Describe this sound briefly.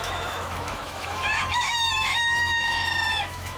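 Caged laying hens clucking over a steady low hum.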